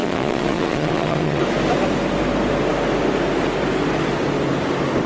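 Yamaha outboard motor running at speed on an inflatable boat, with wind and water rushing past. The engine note fades near the end.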